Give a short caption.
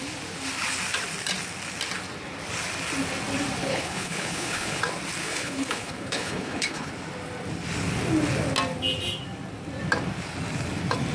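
Noodles, cabbage and greens sizzling in a large metal wok while a metal spatula stirs and scrapes them.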